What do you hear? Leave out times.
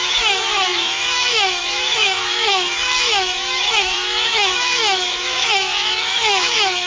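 Several F2C team-race control-line model aircraft, their small 2.5 cc diesel engines screaming at full speed as the models circle the pilots. Their overlapping pitches rise and fall over and over as each model passes.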